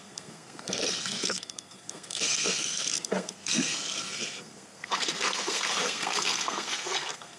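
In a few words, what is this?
fish splash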